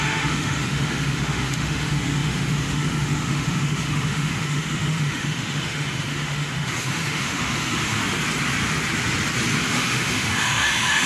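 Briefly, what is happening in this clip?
Steady traffic and rain noise under the low, constant drone of a running vehicle engine.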